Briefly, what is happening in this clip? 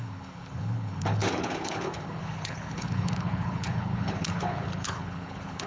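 Long barbecue lighter clicking several times at the burner of a Coleman white-gas camp stove that won't light properly.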